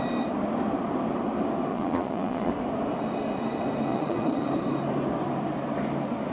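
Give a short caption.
Luas light-rail tram (Alstom Citadis) running past close by on street track, with a steady rolling rumble of wheels and running gear.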